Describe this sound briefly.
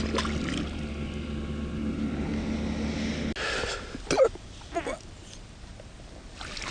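Footsteps on wet sand and mud along a riverbank.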